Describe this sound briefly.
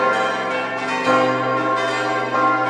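Several church bells of the Visp bell tower ringing together in a continuous full peal, strikes following one another in overlapping succession over a deep, sustained low bell tone.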